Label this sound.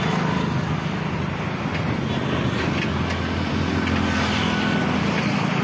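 road traffic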